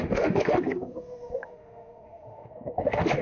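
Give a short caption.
Scuba diver breathing through a regulator underwater.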